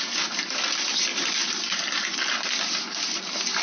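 Butter wrapper paper rubbed briskly around the inside of a glass baking dish to grease it: quick, irregular papery rustling and crinkling strokes against the glass.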